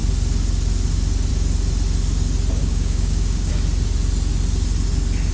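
Steady, loud, low mechanical drone with a fast, even pulse and a hiss over it, from running machinery. A few faint small knocks come through about halfway in.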